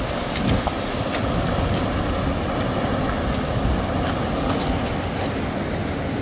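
Steady rushing of flowing river water, with a few faint clicks over it.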